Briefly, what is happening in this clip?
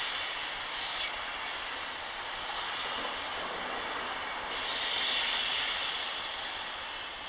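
Passenger train hauled by a DB Class 101 electric locomotive passing close by on a curved track.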